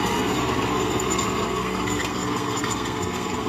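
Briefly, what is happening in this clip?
Kubota MU5501 tractor's four-cylinder diesel engine working steadily under load, driving a Lemken rotavator that tills the soil.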